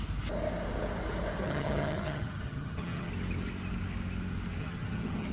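An engine running steadily with a low hum; its tone changes about two and a half seconds in and then holds steady.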